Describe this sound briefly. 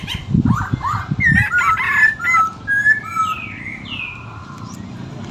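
Bird chirps.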